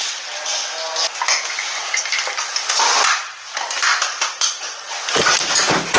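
Scattered light knocks and clicks of gear being handled and moved, then one loud, sharp airsoft replica shot about five and a half seconds in.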